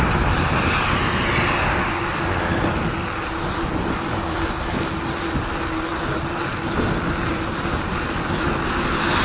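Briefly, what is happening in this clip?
Wind rushing over an action camera's microphone while riding a mountain bike.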